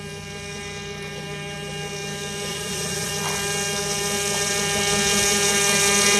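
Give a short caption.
O.S. .25 two-stroke glow engine of a radio-controlled airboat running with a steady high-pitched buzz.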